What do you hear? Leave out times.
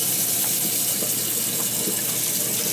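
Water running steadily from a tap into a stainless steel sink basin while hands are washed.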